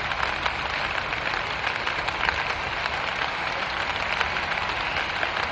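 Rain falling steadily: a dense, even hiss with a fine crackle of drops.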